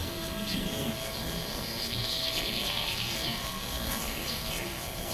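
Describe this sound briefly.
Camera shutter firing.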